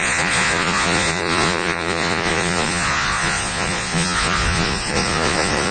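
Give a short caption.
Steam locomotive hauling coaches.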